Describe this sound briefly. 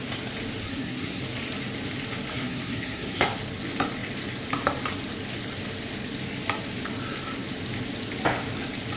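Meat pieces sizzling as they fry in a nonstick frying pan, stirred with a metal spoon.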